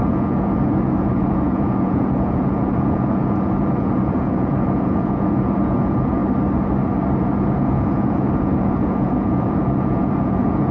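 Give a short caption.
Steady cabin noise of a Boeing 737-8 MAX in flight: the even drone of its CFM LEAP-1B turbofan engines and rushing airflow, with a few steady hums running through it.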